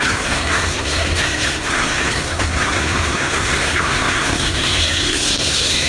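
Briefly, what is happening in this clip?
Water from a hose rushing through a tractor oil cooler and spraying out of its far end, splashing into a puddle.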